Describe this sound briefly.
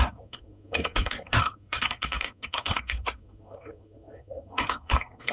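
Typing on a computer keyboard: uneven runs of key clicks.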